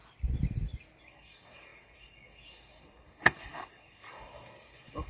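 A single sharp strike of a golf club on a ball about three and a half seconds in, against quiet outdoor background, with a brief low rumble near the start.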